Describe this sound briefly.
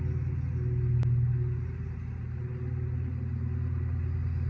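A steady low droning hum with no distinct events.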